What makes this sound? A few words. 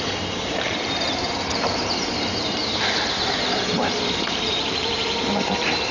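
outdoor ambience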